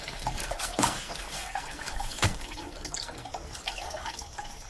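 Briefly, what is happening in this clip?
Coolant running and dripping out of a car radiator as it is pulled out of the engine bay, with a faint tone that slowly rises.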